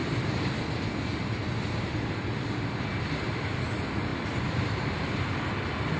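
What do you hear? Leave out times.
Two intermodal freight trains rolling past at once, one on the flyover and one on the level below: a steady rumble of freight car wheels on the rails.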